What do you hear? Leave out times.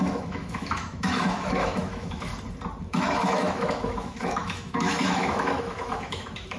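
Chunks of mutton and bone being stirred and turned with a wooden spatula in a large cooking pot: scraping, sizzling and shuffling, with a low steady rumble underneath. The sound changes abruptly several times.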